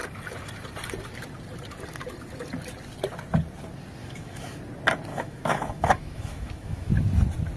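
Water pouring from a plastic jerrycan into a plastic jug, faint, with a few sharp plastic knocks a little past halfway.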